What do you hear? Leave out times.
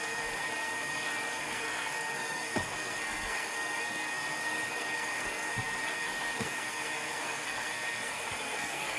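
Canister vacuum cleaner running steadily, a whooshing hiss with a high whine, with a few soft knocks as the floor nozzle and hose bump on the hardwood floor.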